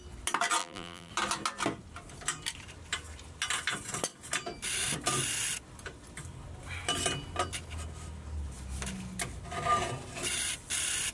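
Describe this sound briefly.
Socket wrench and extension bar clinking against metal, with short spells of rapid ratchet clicking, while working on exhaust downpipe bolts.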